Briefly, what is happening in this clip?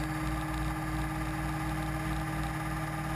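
Electric Align T-Rex 550E RC helicopter in flight, heard from a camera on board: a loud, steady whine from its brushless motor, drive gears and rotor, with small shifts in pitch. Under it is a heavy low rumble of wind and rotor wash buffeting the microphone.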